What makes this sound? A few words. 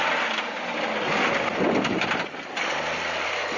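truck engine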